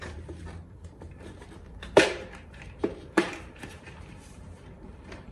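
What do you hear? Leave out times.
A hard plastic trim-clip assortment case being handled and snapped open: a few sharp plastic clicks and knocks.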